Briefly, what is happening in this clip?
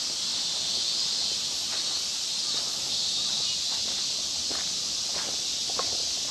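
A steady, high-pitched insect chorus hisses without a break.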